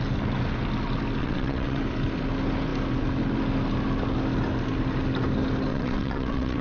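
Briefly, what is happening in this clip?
150-horsepower outboard motor running at low speed, a steady engine hum with water and wind noise.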